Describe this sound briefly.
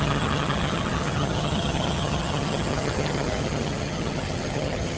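Semi-truck diesel engines running with a steady low rumble.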